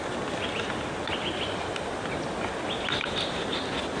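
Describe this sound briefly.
Small wooden clicks, knocks and scratches as a wooden frame saw's sticks and tensioning cord are fitted together by hand.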